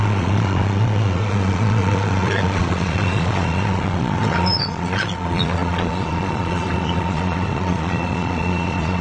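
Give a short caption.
Tracked hydraulic excavator's diesel engine running steadily while it works on demolition rubble, with a couple of brief sharp knocks.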